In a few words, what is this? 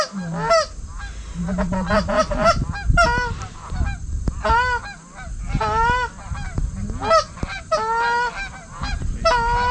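goose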